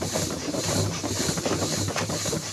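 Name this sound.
balloon pump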